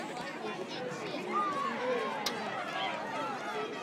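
Spectators' chatter: many voices talking over one another at once, with one sharp click about halfway through.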